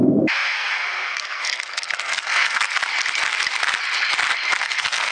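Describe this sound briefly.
Riding noise from a mountain bike on rough ground.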